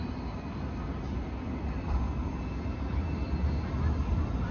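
Steady low rumble of vehicles on a city street.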